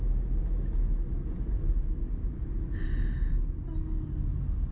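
Steady low rumble of a car driving, heard from inside the cabin: engine and tyre noise. A brief higher-pitched sound comes about three seconds in.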